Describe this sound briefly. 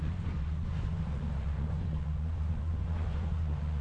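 Sailboat under way: a steady low engine hum under the rush of water along the hull, with wind buffeting the microphone.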